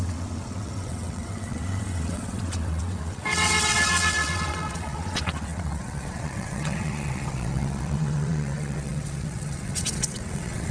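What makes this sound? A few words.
vehicle horn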